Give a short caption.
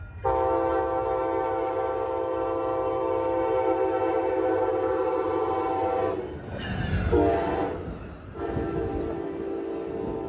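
Amtrak passenger train's horn sounding a string of blasts as the train approaches.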